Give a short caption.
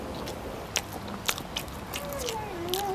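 Close-up eating sounds: chewing red-braised pork belly and rice, with chopsticks clicking against the bowl. A cat meows a few times in the background.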